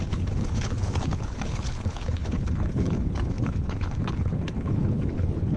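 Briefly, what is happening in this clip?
Mountain bike riding fast over a loose, stony trail: heavy wind buffeting on the microphone, with tyres crunching over rocks and frequent clattering knocks from the bike.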